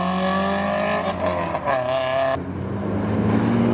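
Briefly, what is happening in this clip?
Several modified cars accelerating past one after another, engines revving up through the gears so that the pitch climbs and drops again with each car.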